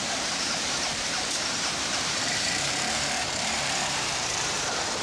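Heavy storm surf breaking and rushing up a flooded beach: a loud, steady roar of waves and foaming water.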